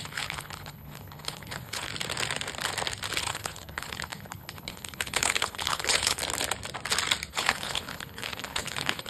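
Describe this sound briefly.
Crinkly plastic wrapper of a packet of chocolate cupcakes being handled and pulled open by hand: continuous irregular crackling and rustling.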